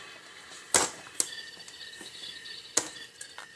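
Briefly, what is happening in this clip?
A baby slapping and banging the plastic toys of a Baby Einstein activity center: scattered sharp knocks and clicks.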